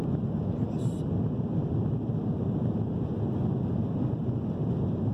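Steady rumble and rush of an airliner's jet engines at high take-off power, heard inside the passenger cabin, with one brief click about a second in.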